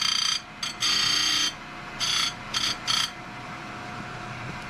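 Simington square-grind chainsaw chain grinder: the spinning stone rasps against a cutter tooth in five short passes, each shorter than the last, giving a touch-up grind. After that the grinder's motor runs on with a steady hum.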